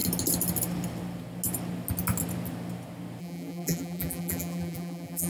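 Typing on a computer keyboard: keystrokes in quick irregular runs with single clicks between, over a faint steady low hum.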